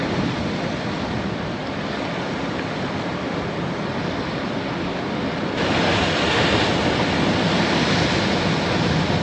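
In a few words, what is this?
ocean waves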